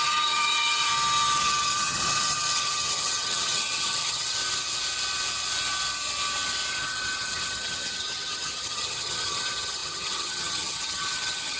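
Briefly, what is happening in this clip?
Table saw winding down after being switched off, a steady whine fading slowly while timber is shifted on the saw table.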